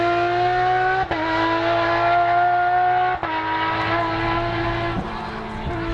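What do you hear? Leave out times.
Porsche 997 GT3 rally car's flat-six engine at full throttle, its revs swinging up and down through a loose-surface corner with several sharp cracks.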